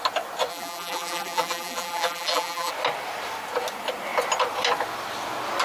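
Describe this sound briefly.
Metal hand tools clinking against each other and the toolbox as they are picked through, in irregular clusters of sharp clinks.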